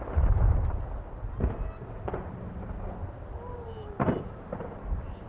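Aerial fireworks going off: a deep boom about half a second in, then a few separate sharp bangs, the sharpest just after four seconds.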